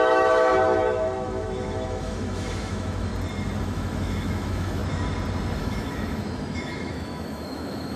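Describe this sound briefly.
CSX diesel locomotive's air horn sounding three blasts, long, short, long, each a chord of several steady tones. After the horn, the rumble of the approaching locomotive slowly grows louder.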